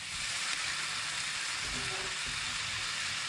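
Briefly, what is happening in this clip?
Instant noodles sizzling as they are stir-fried in a hot pan, stirred with scattered scrapes and clicks.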